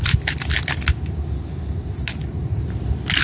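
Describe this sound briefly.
Thin clear plastic toy bag crinkling and crackling in irregular bursts as it is squeezed, handled and opened.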